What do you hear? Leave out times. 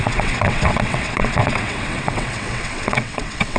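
Water spray and wind buffeting an action camera as a rider skims across the water behind a cable-ski tow line: a choppy, irregular rush of noise.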